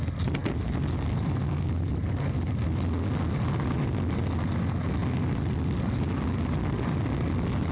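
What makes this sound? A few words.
skateboard wheels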